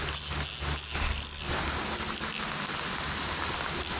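Insects chirping in a regular rhythm of about four high-pitched chirps a second, which thins to a few scattered ticks about halfway through, over a faint, steady low rumble.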